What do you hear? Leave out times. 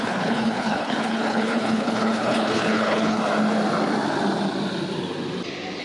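Jet engines of a Boeing 787 airliner taxiing on the runway.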